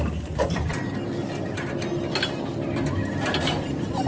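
Scattered metallic clicks and clinks of hand work on a truck chassis, with a faint steady hum behind.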